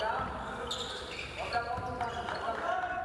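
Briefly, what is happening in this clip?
Basketball game in a sports hall: a ball bouncing on the court, with players' voices echoing around the hall.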